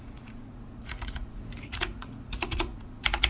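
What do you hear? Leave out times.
Computer keyboard typing.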